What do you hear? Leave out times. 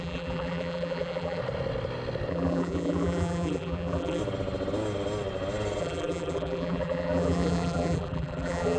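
Dirt bike engine heard from on board while riding.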